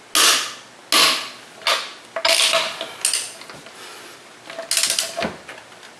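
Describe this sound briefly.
Half-inch click-type torque wrench and socket on car wheel lug nuts.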